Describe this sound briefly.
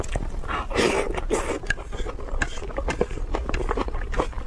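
Close-miked eating of spicy noodles in a soupy red sauce: wet slurping and chewing with many small mouth clicks, and several louder slurps scattered through.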